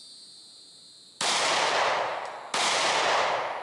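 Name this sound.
pistol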